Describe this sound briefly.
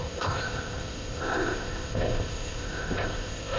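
Threaded insert being screwed by hand into plywood, driven through a drill press chuck: faint, irregular clicks and short creaks as the insert's coarse thread cuts and tears into the wood.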